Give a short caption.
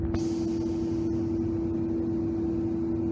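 Cabin sound of a moving ER9M electric multiple-unit train: a steady hum over the rumble of the running train.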